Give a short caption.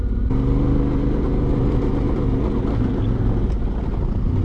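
Adventure motorcycle engine running at low trail speed on a dirt track.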